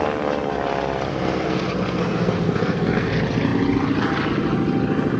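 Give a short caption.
North American Harvard Mk II's Pratt & Whitney R-1340 Wasp radial engine and propeller in flight.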